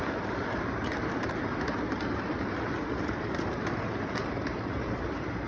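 Model freight train cars rolling along the track, a steady rolling noise with scattered faint clicks of the wheels over the rails.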